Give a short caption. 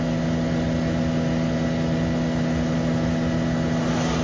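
Steady droning hum of glassblowing studio equipment, such as furnace and glory hole burner blowers and fans, with several steady tones.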